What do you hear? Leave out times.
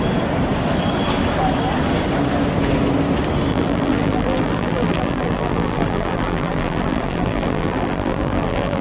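Steady street and traffic noise as a red trolleybus drives round the terminus loop and away.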